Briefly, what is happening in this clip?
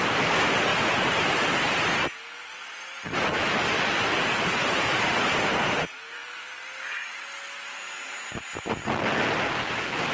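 Angle grinder with a cut-off disc cutting through 2x2 galvanized iron square tube.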